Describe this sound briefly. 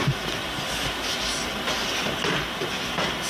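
Karate sparring.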